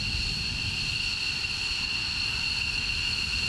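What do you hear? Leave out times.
F-22A Raptor's jet engines idling on the ramp: a steady high-pitched turbine whine with two held tones over an uneven low rumble.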